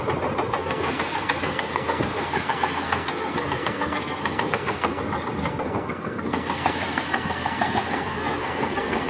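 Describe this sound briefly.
Heavy diesel earthmoving machinery running continuously: an engine holding a steady idle.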